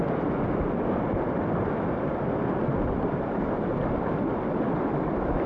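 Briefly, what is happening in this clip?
River rapids rushing, a steady, dense water noise with no let-up. Short low buffets of wind hit the microphone throughout.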